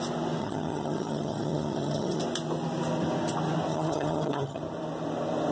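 A steady low mechanical hum, with a few faint clicks and one brief bump about four and a half seconds in.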